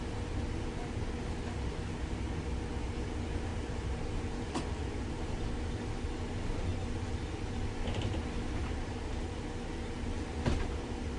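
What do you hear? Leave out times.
MAN Lion's City articulated bus with a biogas engine driving along, heard from inside the cabin: a steady low rumble of engine and road noise with a steady hum. A few sharp cabin rattles stand out over it.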